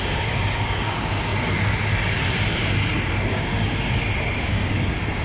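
Large aircraft's engines running in flight, a steady drone with a constant low hum underneath.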